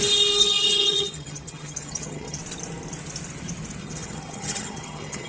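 A vehicle horn held in one loud steady honk that cuts off about a second in, followed by the steady hum of street traffic.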